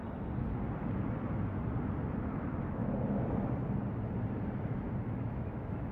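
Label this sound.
traffic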